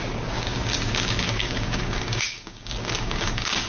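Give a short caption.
Hands working under a pickup's hood: rustling plastic and several sharp plastic clicks and knocks as the purge valve's electrical connector is worked loose.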